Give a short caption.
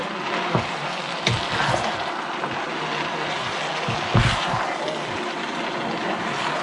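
Two wooden spatulas stirring and folding cooked black sticky rice through hot coconut-sugar syrup in a pan: wet scraping and squelching, with a few light knocks of wood on the pan, over a steady hiss.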